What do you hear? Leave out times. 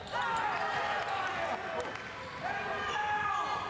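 Basketball game sounds: a ball dribbling on the hardwood court and sneakers squeaking in many short chirps as players run and cut, over spectators' shouting and chatter.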